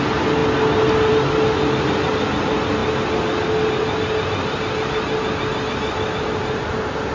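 South Western Railway electric multiple-unit train running past at speed: a steady rush of wheels on rail with a constant hum, easing slightly near the end as the last carriages go by.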